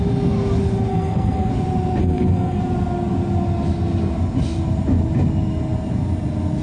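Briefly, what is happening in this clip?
Tokyo Metro 07 series train's VVVF inverter whining in two tones that fall slowly in pitch as the train slows under electric braking, over steady wheel-and-rail rumble.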